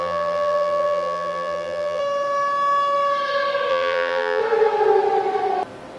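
Air-raid siren holding one steady wail, then winding down, its pitch falling over the last few seconds before it cuts off abruptly about a second before the end.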